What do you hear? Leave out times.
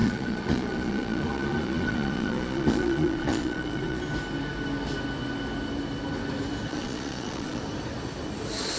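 Electric multiple-unit local train slowing into a station. Its wheels clack over rail joints at irregular intervals, and a whine falls in pitch as it slows.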